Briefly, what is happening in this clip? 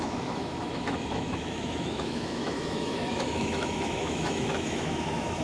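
Hydraulic excavator's diesel engine running steadily at close range.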